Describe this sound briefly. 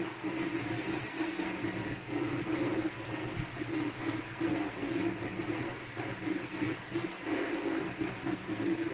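Steady mechanical drone: a low hum with a rushing whir over it, running without a break.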